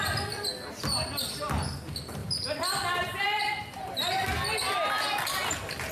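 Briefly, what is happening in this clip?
A basketball bouncing on a gym's hardwood floor during play, amid shouted voices from players, coaches and spectators, echoing in a large gymnasium.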